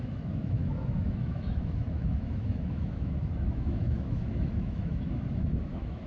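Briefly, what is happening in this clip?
Distant fireworks booming over a city: a steady low rumble with a few dull thumps.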